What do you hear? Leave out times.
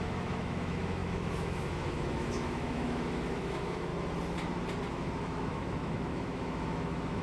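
Passenger-saloon sound of a Stadler FLIRT diesel multiple unit under way: a steady diesel engine drone with running noise.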